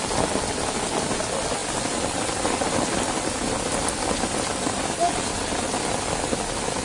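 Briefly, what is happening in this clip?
Steady rain falling on shallow standing floodwater, an even, continuous sound with no break.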